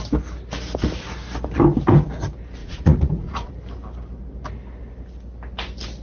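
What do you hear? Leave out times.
Knocks and scrapes of a 3D-printed plastic armor chest piece being handled and set against the midsection on a workbench.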